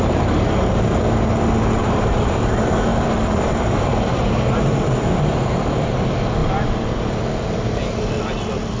berlin: hermannplatz - the city, the country & me: 1st may riot soundwalk
soundwalk around hermannplatz, police cars, vans, trucks and water guns waiting on the revolution
the city, the country & me: may 1, 2011
Berlin, Germany, 1 May 2011, 20:13